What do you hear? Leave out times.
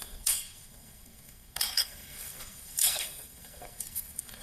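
Steel hand wrenches clinking and tapping against the jam nut and threaded yoke of a diesel injection pump lifter while the jam nut is loosened to adjust the lifter height. The sound is a scattered series of short metal clicks.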